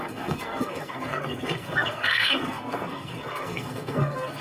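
Caged young quail chirping and calling, many small calls overlapping. A brief rustling hiss about two seconds in stands out as the loudest sound.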